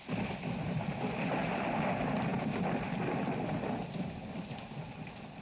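Heavy rain pouring down. It comes in suddenly, is heaviest about two seconds in and eases slightly near the end.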